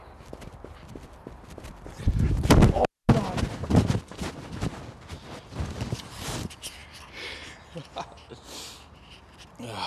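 Clip-on microphone rubbing and knocking against clothing, building to a loud rumble about two seconds in, then cutting out dead for a moment as its cable is pulled out. Faint scattered footsteps and rustling follow.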